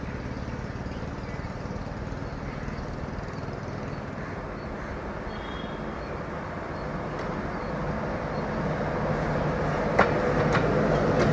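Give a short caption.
Electric locomotive hauling a passenger train passing close by.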